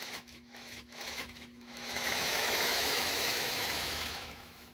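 Model freight train rolling along the layout track: a rushing rolling noise from the wheels and cars that swells about two seconds in, holds, then fades away.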